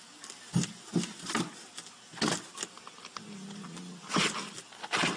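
Cats batting and scrambling against a cardboard box, making about six hollow thumps and knocks spread over several seconds, with a short low wavering sound about halfway through.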